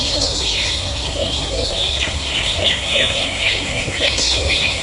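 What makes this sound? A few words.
songbirds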